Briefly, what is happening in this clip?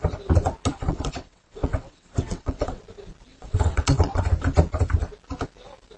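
Computer keyboard typing.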